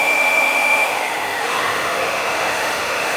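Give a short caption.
Hand-held hair dryer switched on and blowing wet acrylic pour paint outward across the canvas, with a steady motor whine over a rush of air.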